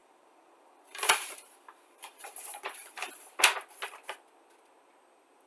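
Paper model-kit instruction leaflet rustling and crackling as it is handled and lifted, a run of crisp crackles with two louder ones about a second and a half and about three and a half seconds in.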